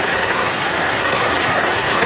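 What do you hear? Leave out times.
Borewell drilling rig running steadily under load: the rig's engine and air compressor make a constant heavy drone, mixed with the rush of air and muddy water blowing up out of the bore.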